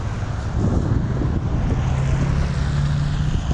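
Road traffic on a wet street: cars passing with a steady noise. About one and a half seconds in, a low steady engine hum joins it.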